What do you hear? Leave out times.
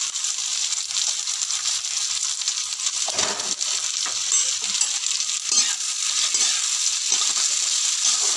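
Chopped onions and ginger sizzling in hot oil in a kadhai, stirred with a metal spatula that scrapes and knocks irregularly against the pan.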